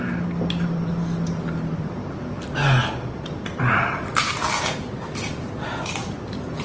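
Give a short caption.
Two people eating spicy instant noodles with forks.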